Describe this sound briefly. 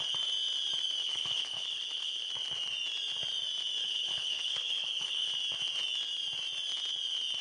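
Weco Art. 1690 'Sound Attack' firework burning: one continuous shrill whistle whose pitch wavers slightly, with dense crackling throughout.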